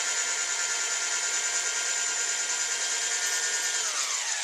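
Electric drill running steadily, spinning a mandrel that winds wire into a tight coil for jump rings. Its motor whine holds level, then drops in pitch near the end as the drill slows.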